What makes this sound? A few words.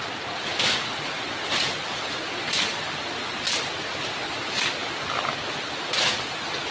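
footsteps in undergrowth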